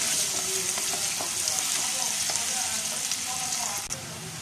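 Chopped onions sizzling in hot oil in a clay pot, stirred with a wooden spoon that gives small scrapes and taps against the pot. The sizzle softens about four seconds in.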